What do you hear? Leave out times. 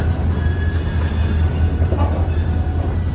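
Freight cars rolling past on the track: a steady rumble of steel wheels on rail, with wheels squealing now and then in short high tones.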